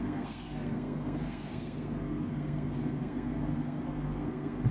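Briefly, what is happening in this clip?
Steady hum of a conveyor tunnel dryer and print-shop machinery.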